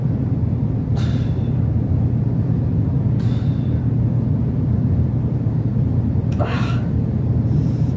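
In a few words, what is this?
breathing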